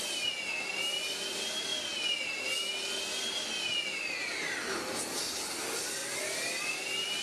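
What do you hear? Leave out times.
CNC lathe turning and grooving a steel workpiece: steady machining noise with a hiss of cutting.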